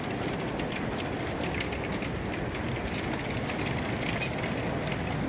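Hailstorm: hail and heavy rain pelting down in a steady roar, with many sharp ticks of hailstones striking hard surfaces throughout.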